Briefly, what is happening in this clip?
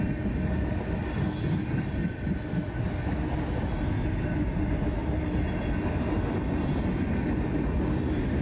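CSX freight train of tank cars and boxcars rolling past close by: steady wheel and rail noise with rhythmic clatter over the rail joints, and steady tones running through it.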